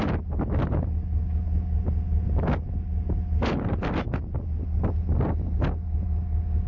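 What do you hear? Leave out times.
Steady low drone of a ship's engine underway.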